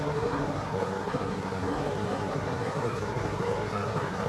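Farm tractor engine running at a steady speed while towing a wagon, an even drone.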